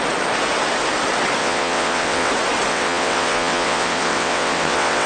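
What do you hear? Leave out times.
Shallow river water flowing steadily over a rocky bed in a sandstone slot canyon, a constant babble and splash of current.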